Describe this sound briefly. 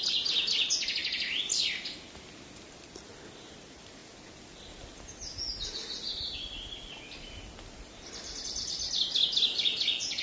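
Nightingale singing.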